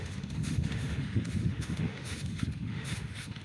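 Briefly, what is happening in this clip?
A loaded touring bicycle rolling over a gravel road: tyres rumbling and crunching, with the bike and its bags rattling in irregular small knocks.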